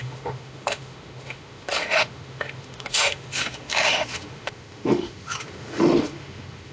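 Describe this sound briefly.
Flat metal spatula stirring and scraping chicken leg pieces through thick, wet gravy in a clay pot: irregular strokes of wet sloshing and metal-on-earthenware scraping, with the odd clink.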